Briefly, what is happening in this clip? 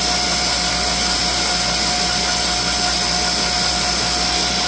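Rebuilt thread rolling machine and its vibratory bowl feeder running in production, rolling threads on over 300 screws a minute: a loud, steady mechanical noise with a constant hum.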